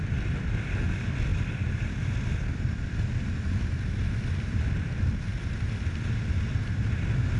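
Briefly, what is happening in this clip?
Wind rushing over the camera microphone on a Honda CBR250R at road speed, a steady loud roar with the bike's single-cylinder engine running underneath.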